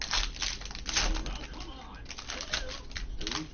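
Trading cards being handled and flipped through by hand, a quick, irregular run of sharp clicks and snaps as the cards slide against one another.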